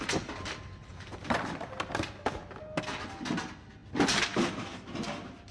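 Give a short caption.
A string of knocks, thuds and clattering as cleaning gear such as mops and boxes is rummaged through and tossed around in a storage closet, about a dozen separate bangs.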